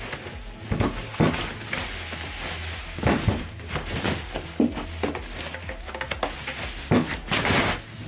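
Foam wrapping sheet and plastic bag rustling and crinkling as a boxed subwoofer is unwrapped by hand. Several sharp knocks come from the cabinet being handled.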